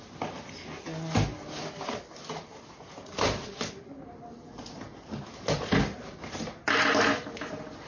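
Cardboard box being handled and opened on a table: a few separate knocks and bumps, then a longer rustling noise about six and a half seconds in.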